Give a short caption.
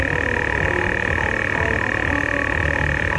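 Steady high-pitched whine over a low hum, the noise of a poor-quality recording.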